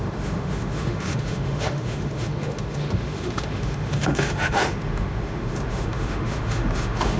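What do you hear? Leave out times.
A large knife sawing through a rack of barbecued ribs on a wooden cutting board, held steady with a meat fork.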